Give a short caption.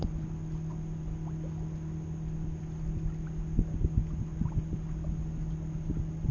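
Small sailboat under sail.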